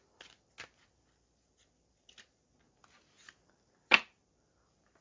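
A deck of oracle cards being handled, giving scattered light card clicks, with one sharp, louder snap about four seconds in.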